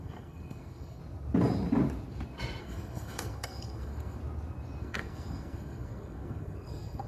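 A loud clunk about one and a half seconds in, then a few sharp clicks and taps: the transmission-oil bottle and fill funnel being handled under the hood. A steady low hum runs underneath.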